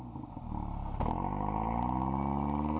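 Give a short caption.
Mercedes-Benz CLA 45 AMG's turbocharged 2.0-litre four-cylinder, heard at the tailpipe, revving several times with the car standing still, pitch rising and falling.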